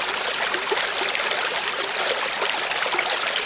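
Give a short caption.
Steady recording of running water, like a babbling stream, with no pauses or changes: the cover sound of a subliminal audio track, with the hidden messages kept beneath it.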